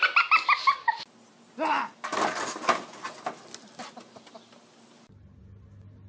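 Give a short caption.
Two cats tussling on a tile floor.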